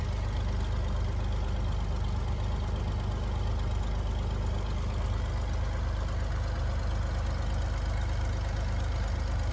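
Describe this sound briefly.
Cessna T182T's turbocharged Lycoming TIO-540 six-cylinder engine idling just after a cold start, heard from inside the cabin.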